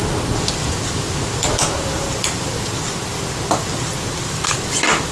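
Scattered small metal clicks and ticks, about eight spaced unevenly with the loudest near the end, as a retaining ring is seated by hand on a Kodak Retina IIIc lens shutter.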